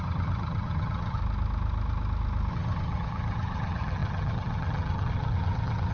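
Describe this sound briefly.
Ford 3000 tractor's three-cylinder engine running steadily under load as it pulls a plough, with a heavy low rumble of wind on the microphone underneath.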